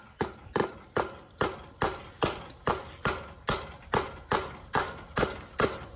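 Steel hammer striking at the wire on a wooden fence post: a steady run of about seventeen sharp blows, roughly two and a half a second.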